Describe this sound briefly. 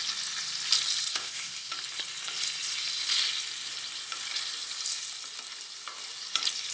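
Sliced pig liver sizzling in hot lard in a stainless steel pot as it is stir-fried with chopsticks, which click and scrape against the pot again and again.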